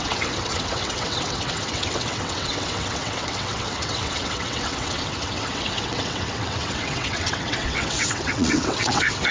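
Steady trickling water in a garden pond. Near the end, a Rouen duck starts a quick run of short, repeated quacks.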